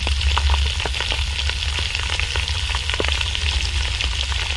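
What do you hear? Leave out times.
Outdoor ambience with wind rumbling on the microphone and a steady crackling hiss.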